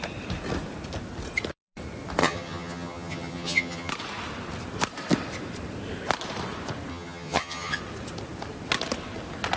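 Badminton rally: rackets hitting a shuttlecock back and forth, sharp cracks roughly every second, with a few shoe squeaks on the court over a steady hum of the arena crowd. The sound cuts out completely for a moment near 2 s.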